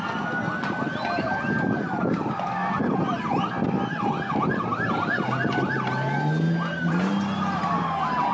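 Emergency-vehicle sirens sounding over one another: a slow rising and falling wail, joined by a fast yelp for a few seconds from about two seconds in. Scattered sharp cracks sound under the sirens.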